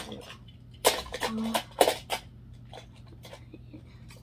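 Die-cast toy cars clicking and clattering against each other and the plastic case as a hand rummages through them, a short run of knocks and rattles about a second in.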